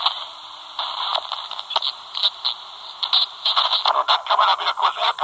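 Albrecht AE2990 AFS handheld CB radio receiving on the 27 MHz band while being stepped up through the frequencies: thin hiss from its speaker broken by short crackling bursts of garbled signals, which come thicker in the second half.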